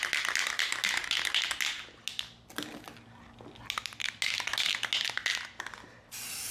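Aerosol spray paint can being shaken, its mixing ball rattling rapidly in two bouts of about two seconds each. Near the end a short steady hiss begins as the paint starts to spray.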